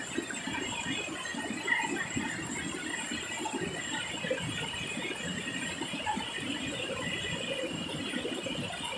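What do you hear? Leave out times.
Rushing water of a river cascading over rocky ledges, a steady noisy wash, with a steady high-pitched whine held over it.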